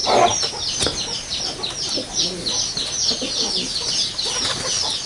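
Birds calling: a quick run of short, high, falling chirps, several a second, over fainter low calls, with a louder low call right at the start.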